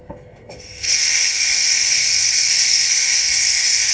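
Steam hissing steadily out of the release valve of a Dessini electric pressure cooker, starting abruptly about a second in as the valve is pushed open with a wooden spoon: a manual pressure release at the end of cooking.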